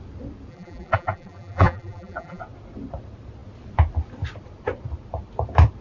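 Hard plastic clicks and taps as a 1/6 scale figure's shoes are fitted onto the pegs of its round display base, with a few louder knocks and a short rubbing sound near the end.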